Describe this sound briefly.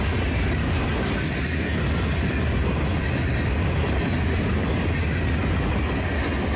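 Florida East Coast Railway freight train rolling past.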